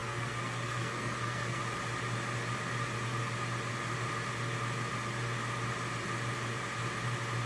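Coleman CGU gas furnace running with its circulating blower disconnected: a steady mechanical hum and whir with a low drone. It is being run this way to test the high-limit switch.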